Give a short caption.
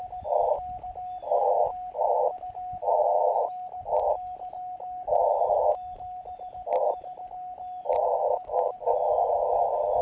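Elecraft KX2 transceiver audio from a small speaker.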